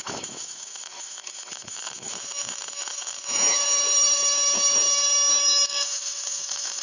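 Handheld plasma cutter cutting through rust-welded bolt heads in a Jeep's steel floor pan: a steady air hiss with a high whining tone that is loudest in the middle and fades about six seconds in.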